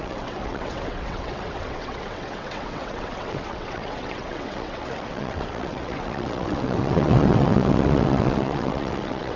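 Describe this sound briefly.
Ocean surf breaking over a rocky shore: a steady wash of waves.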